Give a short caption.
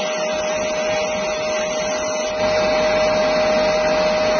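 Parkside PBTS 370 B2 belt and disc sander.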